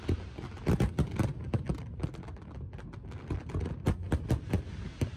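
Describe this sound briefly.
Aerial fireworks shells bursting in rapid succession, a dense, continuous barrage of bangs and crackling.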